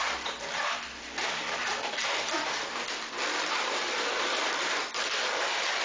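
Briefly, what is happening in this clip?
White latex modelling balloon being twisted into bubbles by hand, the rubber rubbing and squeaking without a break.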